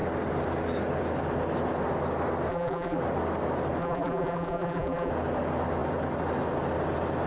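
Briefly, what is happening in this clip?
Steady in-flight cabin noise of a passenger plane: the even rush of airflow and engines, with a low steady hum underneath.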